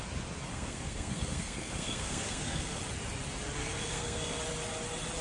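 Gannet Pro+ fishing quadcopter's propellers spinning up as it lifts off under a 5 kg load, settling into a steady hum about three and a half seconds in, over a heavy low rumble of wind and surf.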